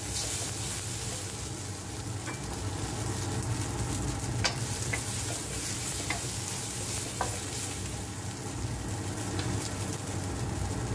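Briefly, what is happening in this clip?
Celery, tofu and carrot strips sizzling in a hot nonstick wok as a wooden spatula stirs and tosses them, with scattered light clicks of the spatula against the pan over a steady low hum.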